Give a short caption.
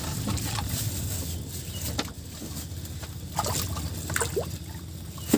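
Water lapping and sloshing against the bamboo floats of a fishing platform.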